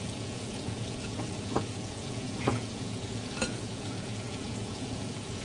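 Flour-dredged chicken drumsticks frying in hot oil in a skillet, a steady sizzle, with a few light clicks over it.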